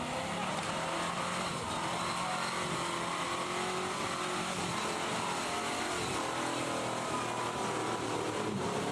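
Land Rover Defender's engine held at high revs while driving through deep mud ruts. The pitch climbs at the very start, then stays high with small rises and dips.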